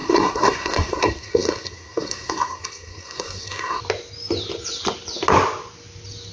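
A wooden spoon beats thick chocolate cake batter in a stainless steel bowl, with quick rhythmic knocks against the bowl for the first two seconds. Slower, softer stirring and tapping follow. A single sharp knock of the spoon on the bowl comes about five and a half seconds in.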